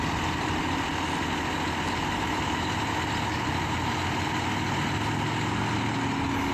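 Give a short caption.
Truck-mounted crane's diesel engine running steadily at idle as it lowers a suspended load.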